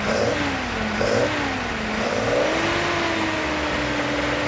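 Nissan Skyline 2000GT (Hakosuka) straight-six on triple carburettors, revved by hand at the throttle linkage. The revs rise and fall in about three short blips, with intake noise at each, then go up a little and hold steady.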